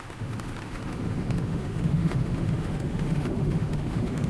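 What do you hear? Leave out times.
Light rain falling on an umbrella, a dense run of small drops ticking.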